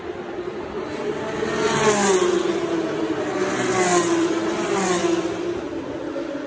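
Formula 3 cars' Mecachrome 3.4-litre V6 engines running hard on the track. The engine note falls in pitch several times, and it is loudest about two and four seconds in.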